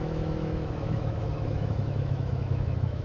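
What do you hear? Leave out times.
Motorcycle engine running while riding, its pitch slowly rising and falling with the throttle.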